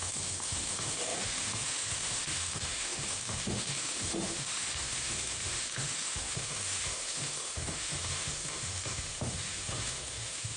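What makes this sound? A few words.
frying garlic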